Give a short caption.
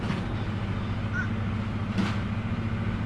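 Rear-loader garbage truck's diesel engine running.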